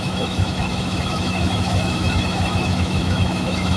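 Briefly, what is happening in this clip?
Tracked rice combine harvester running steadily as it cuts the paddy, its engine a constant hum with a steady low tone, growing gradually louder as the machine draws closer.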